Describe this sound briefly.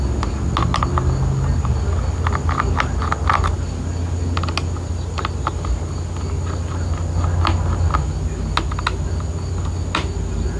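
Small screwdriver working the hard-drive screws in an open laptop chassis: faint, irregular metal clicks and ticks, with a few sharper clicks.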